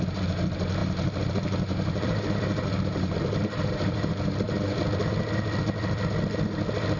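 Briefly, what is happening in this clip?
1964 Evinrude Starflite two-stroke V4 outboard motor running steadily, with its lower unit in a test barrel.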